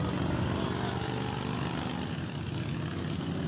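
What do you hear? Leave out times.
A procession of motorcycles riding past one after another, with the odd car among them. Their engines run loud and continuous, swelling and easing a little as the bikes go by.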